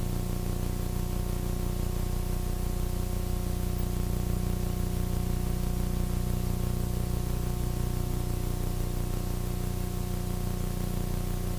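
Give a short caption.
Steady hiss with a constant low hum of several held tones and no other sound: the background noise of a multi-generation VHS recording.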